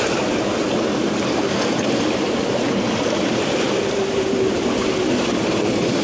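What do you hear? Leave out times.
Sea water rushing and splashing along a sailboat's hull under sail, with wind over the deck and some wind buffeting the microphone; the level swells and eases with the waves.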